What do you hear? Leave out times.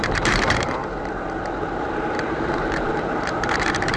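A car driving on a snowy, icy road, heard from inside the car: steady road and engine noise with frequent small clicks and rattles.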